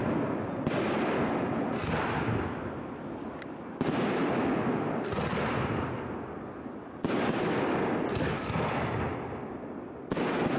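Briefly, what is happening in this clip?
Aerial firework shells bursting in rapid succession during a professional display.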